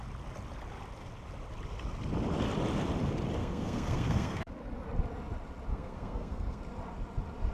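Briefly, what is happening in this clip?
Small sea waves washing over flat shoreline rocks, mixed with wind on the microphone.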